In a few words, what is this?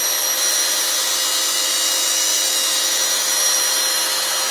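power tool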